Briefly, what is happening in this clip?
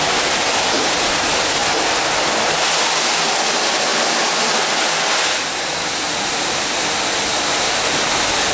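Water jets of an automatic tunnel car wash spraying a car, a steady loud hiss.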